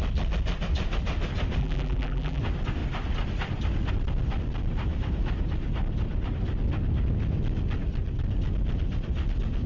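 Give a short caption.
South African Class 19D 4-8-2 steam locomotive working hard.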